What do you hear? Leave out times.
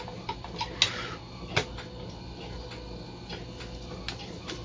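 A long metal screwdriver working the screws of a dialysis blood pump's DC motor mount: scattered small clicks and ticks of the tip and screws, a few sharper than the rest, over a steady low hum.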